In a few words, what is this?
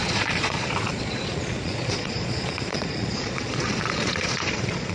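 plastic sheet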